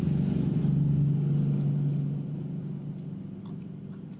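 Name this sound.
vehicle engine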